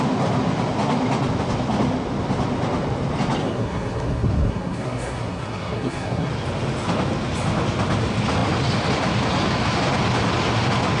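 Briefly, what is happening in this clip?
Nagoya Higashiyama Line subway train running past on an open-air surface track, a steady rail rumble.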